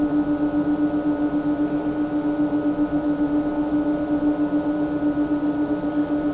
Audun-le-Tiche, France - The pumps
In Audun-Le-Tiche mine, some pumps are working, extracting water for domestic use. The sound of the pumps, very far from us, is typical. You can hear it in a large part of this mine. It's recorded here from the underground pool, the pumps are many meters above.
20 August, 11:00